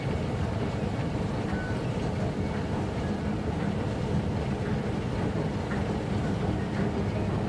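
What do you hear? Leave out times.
Escalator machinery running with a steady low rumble and a light rattle from the moving steps.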